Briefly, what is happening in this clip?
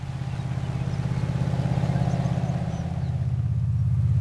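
Wind buffeting the microphone in an open field: a steady low rumble that swells and eases, with a few short bird chirps.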